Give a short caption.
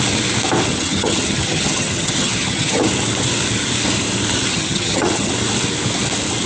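Diced vegetables sizzling in hot oil in a nonstick wok while a spatula stirs them, with a steady hiss and scattered light clicks of the spatula against the pan.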